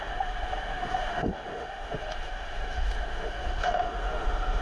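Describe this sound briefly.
Underwater sound picked up by an action camera in its waterproof housing: a steady muffled rumble with a wavering hum and a few sharp clicks.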